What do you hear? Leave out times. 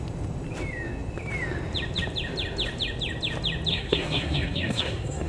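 A songbird singing: a couple of slower falling notes.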